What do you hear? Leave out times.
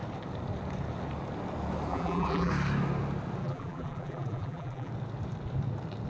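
Riding noise from a bicycle on a rough, patched road: steady rolling rumble and wind on the microphone.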